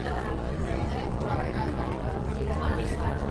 Soundscapes > Indoors
People-Talking-Ambience
Group of people in public space talking simultaneously. Can create the illusion of being in a busy public setting.